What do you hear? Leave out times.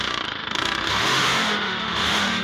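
ATV engine revving hard in repeated bursts as the quad fights up a muddy gully, dropping back to a lower, lumpy running between pushes.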